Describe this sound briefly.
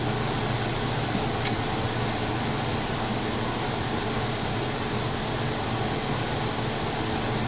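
Steady background hum and hiss of room noise.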